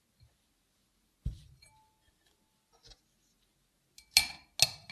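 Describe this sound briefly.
Wire whisk stirring thick chocolate cheesecake batter in a glass bowl.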